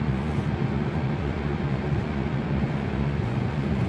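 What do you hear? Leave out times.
Steady low rumble of a car's tyres and engine, heard from inside the cabin while driving through a road tunnel.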